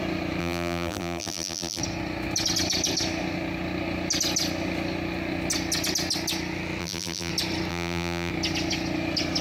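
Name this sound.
mockingbird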